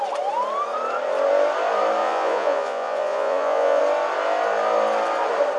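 Police squad car's siren yelping, ending with a last rising sweep about half a second in, then the car's engine accelerating with a slowly rising pitch, heard from inside the cabin.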